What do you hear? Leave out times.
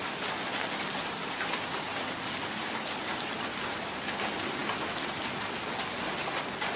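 Steady rain falling, with many separate drops striking a hard surface.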